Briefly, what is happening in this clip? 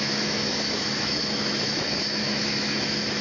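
B-1B Lancer's jet engines running at ground idle.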